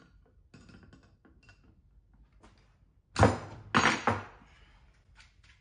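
Steel coilover parts and hand tools clinking and clanking on a workbench as a coilover is stripped down, with two loud ringing metallic clanks about three and a half seconds in.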